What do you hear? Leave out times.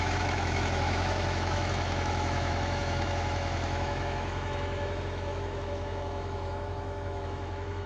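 Massey Ferguson 375 tractor's diesel engine running steadily under load as it pulls a laser land leveler through the soil.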